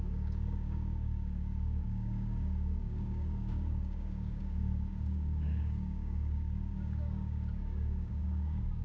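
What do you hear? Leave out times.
Can-Am Maverick X3 side-by-side's engine running steadily at low revs, heard from inside the open cockpit.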